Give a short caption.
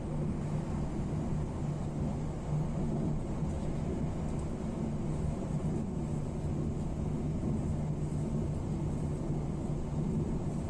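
Electric limited-express train running at speed, heard from inside the passenger car: a steady rumble of wheels on the rails with a constant low hum.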